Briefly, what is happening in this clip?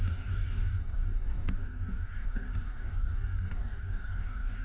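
Wind rushing over a GoPro camera's microphone in paragliding flight.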